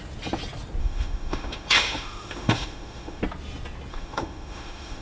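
Hand work freeing a long metal roof trim strip: scattered light clicks and knocks about a second apart, with one sharp clack about two seconds in.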